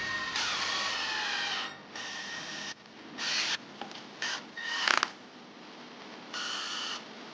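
Cordless electric screwdriver whining as it drives small screws into RC car parts. It runs for about two seconds, then in a series of short bursts, with a few sharp clicks about four and a half seconds in.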